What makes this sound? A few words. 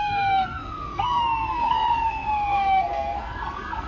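siren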